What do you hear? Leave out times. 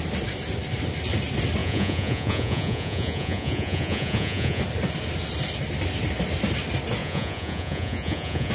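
A freight train of Koki 104 container flatcars, loaded with containers, rolling past at close range: steady wheel-on-rail noise with many irregular knocks of wheels clattering over the rail.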